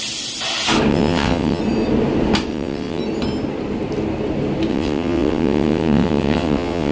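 Electric pressure cooker (Instant Pot) releasing steam through its valve after the release button is pressed: a loud hiss that stops about half a second in, as the last of the pressure is let off. Then come a few separate clicks and knocks from the plastic lid being turned and lifted off the pot.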